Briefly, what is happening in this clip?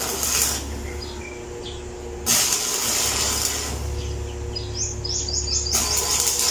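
Electric arc welding on a steel pipe.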